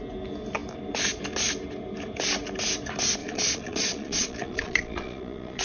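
A small finger-pump spray bottle spritzed over and over in quick short hisses, about three a second, starting about a second in, as liquid wound treatment is sprayed onto a dog's paw.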